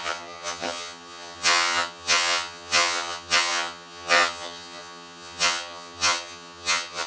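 Blacksmith's hand hammer striking a hot railroad spike on the anvil as it is forged into a tomahawk head: about a dozen blows spaced half a second to a second apart, each a sharp strike with a short ring. He is working off the excess edge of the blade, which breaks away just afterwards.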